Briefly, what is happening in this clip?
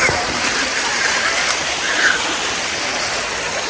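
Shallow rocky creek, water running steadily over stones.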